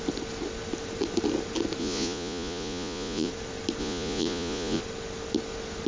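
Long fingernails tapping on a beaded, rhinestone-studded feather pen: sharp, separate clicks, irregular and about one every half second, with a brief scratchy flurry about one and a half seconds in.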